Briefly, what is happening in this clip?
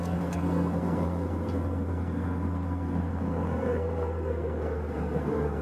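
Steady low engine rumble with a hum.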